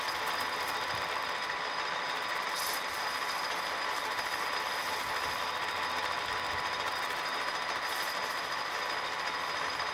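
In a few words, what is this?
lathe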